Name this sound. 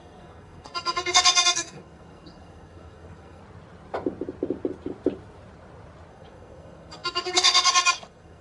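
goat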